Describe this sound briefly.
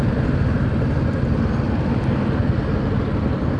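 Single-cylinder motorcycle engine running under way, with a pulsing exhaust beat.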